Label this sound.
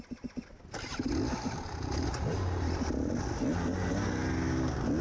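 dirt bike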